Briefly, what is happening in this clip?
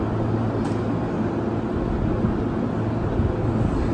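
Steady hum and rumble of a stationary E231 series 800 electric train waiting at a platform.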